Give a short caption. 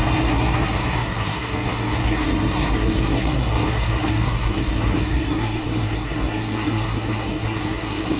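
Freight train of Drax biomass hopper wagons passing at a distance.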